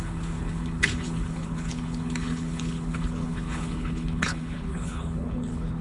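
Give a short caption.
Golf clubs striking balls on a driving range.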